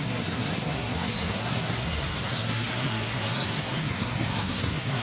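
Steady rumbling outdoor background noise, with four faint short high chirps about once a second.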